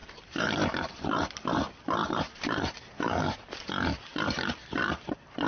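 Wild boar grunting over and over, about ten short, rough grunts at a steady pace of roughly two a second.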